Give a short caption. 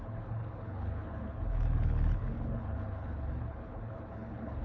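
Can-Am Defender HD10 side-by-side's V-twin engine running as it crawls over rough trail, heard from inside the cab. The engine note swells up several times as the throttle is applied.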